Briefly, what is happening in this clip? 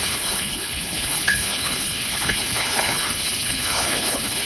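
Steel trowel scraping and scooping wet cement mortar and spreading it along a brick course. Now and then there is a sharp tap as a brick is set and knocked into place.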